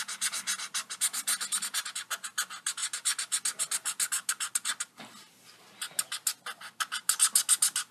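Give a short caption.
Felt-tip marker scribbling on paper.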